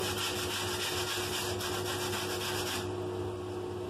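Carrot grated on a metal box grater: quick, even rasping strokes, about five a second, that stop about three seconds in.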